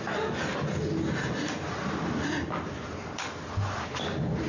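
A walking stick and slow steps on a stage floor: a handful of sharp taps and knocks about a second apart over low room noise.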